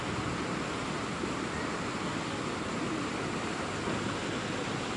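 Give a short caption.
A muddy river in flood rushing past in a steady, loud torrent of churning water.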